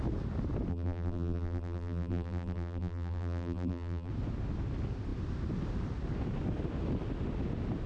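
Wind buffeting the microphone over open-sea waves washing past the boat: a steady, deep rushing noise with no breaks.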